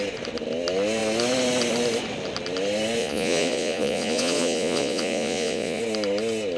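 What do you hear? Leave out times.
Enduro motorcycle engine revving up and down as the throttle is worked over rough trail.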